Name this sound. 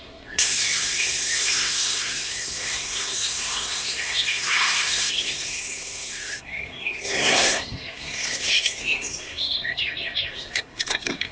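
water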